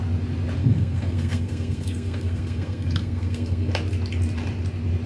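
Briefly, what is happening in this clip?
Golgappa (pani puri) shells being handled, cracked open and chewed: scattered small crisp crackles and clicks, with a few wet squishes. A steady low hum sits underneath.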